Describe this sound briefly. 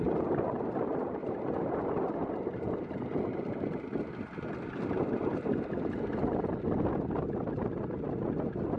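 Two-wheel tractor's single-cylinder diesel engine running steadily, mixed with wind buffeting the microphone.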